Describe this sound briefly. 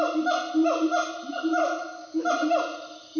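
Wild gibbons calling.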